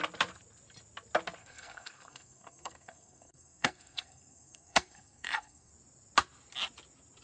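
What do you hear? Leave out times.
Steady high-pitched insect drone.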